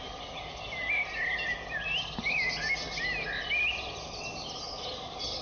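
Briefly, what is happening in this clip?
Several songbirds singing at once, overlapping chirps, whistles and trills, over a steady background noise.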